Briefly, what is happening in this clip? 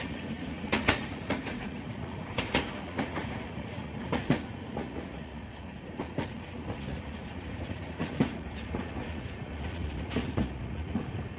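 Moving train's wheels clattering over rail joints.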